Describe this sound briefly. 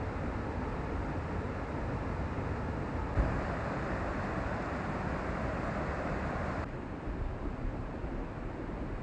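Rushing water of a mountain stream and small waterfalls, a steady hiss.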